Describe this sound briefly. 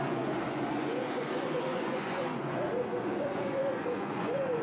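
A field of NASCAR race trucks running at racing speed together around a short oval, a steady, dense, continuous engine noise with no break.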